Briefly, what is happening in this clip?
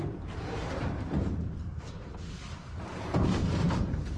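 Bare steel 1960 Ford F100 pickup cab being rocked and tipped upright off a wooden rolling cart by hand.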